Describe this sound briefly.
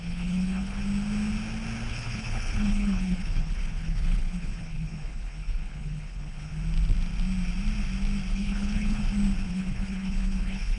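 Turbocharged 1985 Toyota Celica GT-S engine under hard driving on an autocross course, its revs climbing and falling again and again as the car accelerates between cones and slows for turns, over a steady low rumble.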